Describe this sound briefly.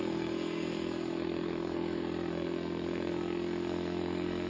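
Aermacchi Ala d'Oro 350's single-cylinder four-stroke racing engine heard onboard at full throttle.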